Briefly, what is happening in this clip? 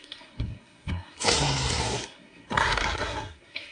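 Dinosaur roars traded back and forth.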